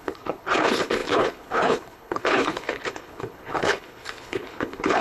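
Small scissors cutting into a parcel's packaging, with crackling and crinkling of the wrapping and tape in short, uneven spells.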